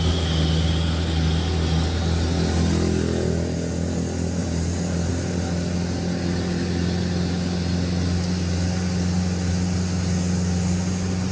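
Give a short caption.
Truck engine running steadily under way, heard from inside the cab as a continuous low hum.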